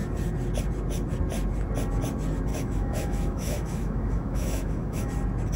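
Graphite pencil scratching across sketchbook paper in a quick run of short strokes, several a second, sketching the lines of a checkered wafer cone.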